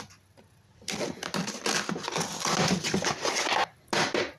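Cardboard packaging sleeve being cut and slid off a hard plastic torque-wrench case: a click, then about three seconds of scraping and rustling with small clicks, and two short scuffs near the end.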